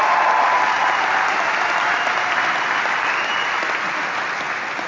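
Audience applause filling a large arena, with a few cheers in the first second, slowly dying down.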